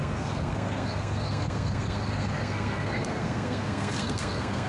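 Small birds chirping in short rising calls over a steady low outdoor hum, with a few light clicks near the end.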